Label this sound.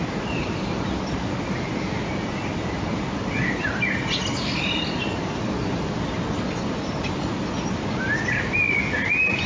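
songbird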